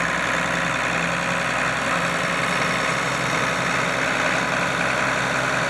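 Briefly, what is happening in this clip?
Allis-Chalmers 185 farm tractor's diesel engine running steadily as the tractor is driven slowly.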